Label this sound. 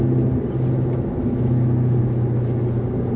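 car engine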